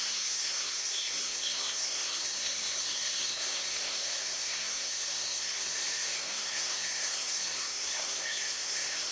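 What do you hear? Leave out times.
Freight cars of a BNSF manifest train rolling by: a steady, harsh grinding hiss of steel wheels on rail, with short high squeals flickering in and out.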